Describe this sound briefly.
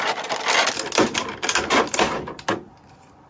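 Clear plastic toy packaging crinkling and crackling as it is handled, in several bouts with short quiet pauses between, dotted with sharp clicks and taps.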